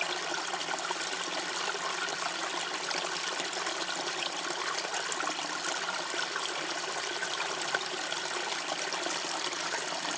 Sound effects > Natural elements and explosions
Water flowing in a small creek outside Sound is my own, recorded on an iPhone 12